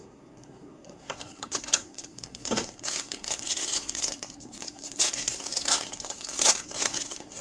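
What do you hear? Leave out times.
Plastic wrapper of a trading-card pack being crinkled and torn open by hand, in irregular bursts.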